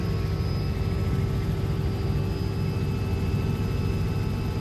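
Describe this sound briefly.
Helicopter in flight heard from inside the cabin: a steady, loud drone of rotor and engine with a thin, steady high whine above it.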